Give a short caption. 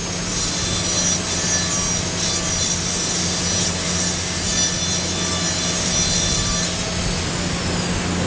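High-speed dental handpiece whining at a high pitch while its straight fissure burr cuts a class I cavity into a plastic typodont molar.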